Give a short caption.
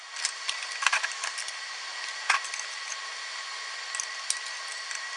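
Steel clamps clicking and clanking against a rolled steel ring and plate as they are set and tightened, with scattered sharp metal knocks over a steady background hiss.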